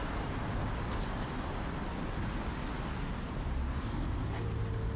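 Steady street traffic noise: a continuous wash of passing cars. A low steady hum joins about four and a half seconds in.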